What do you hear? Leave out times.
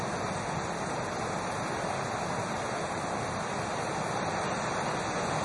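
Rushing whitewater of a swift mountain river over boulders, a steady, unbroken roar of rapids.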